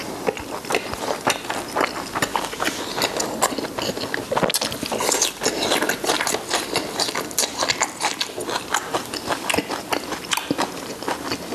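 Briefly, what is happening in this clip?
Close-miked chewing and biting of Peking duck rolled in a thin pancake: a dense run of wet mouth clicks and smacks.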